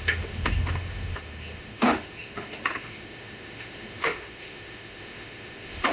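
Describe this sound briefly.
Plastic fairing panels of a Suzuki V-Strom motorcycle being worked loose and lifted off: a few sharp clicks and knocks.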